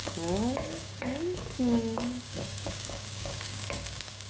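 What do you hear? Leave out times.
Diced sujuk and onions sizzling in a nonstick frying pan, stirred with a wooden spatula that scrapes and taps the pan.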